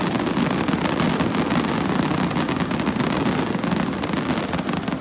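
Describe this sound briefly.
Fireworks finale.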